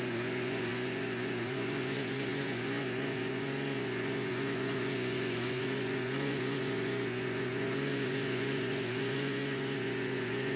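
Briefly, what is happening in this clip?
Ching Yee CY50 mini power tiller's 48.6 cc engine running at high speed as its rotary tilling blades loosen hard soil.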